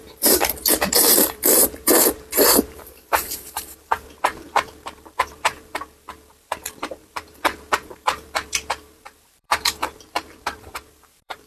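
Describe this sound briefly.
Close-miked eating of enoki mushrooms in chilli sauce, picked up on a clip-on mic.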